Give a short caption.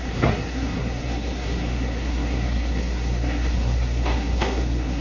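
Diced zucchini, yellow squash and onion sizzling in a frying pan on a gas burner, stirred with a wooden spatula that knocks against the pan a few times. A steady low hum runs underneath.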